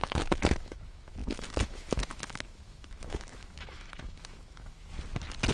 path of seasons, frozen meadow, piramida - strange whistle
Maribor, Slovenia, February 2014